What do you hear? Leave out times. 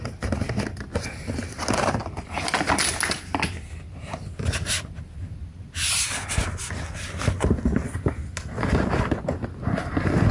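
Cardboard box insert rustling and scraping as a security camera is worked free of its packaging, with scattered knocks and taps.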